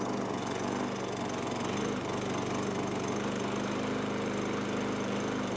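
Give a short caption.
MTD push mower's 4 hp Tecumseh engine running steadily, sounding like an absolute bag of nails, with its covers loose.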